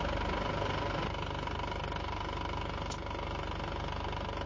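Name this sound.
engine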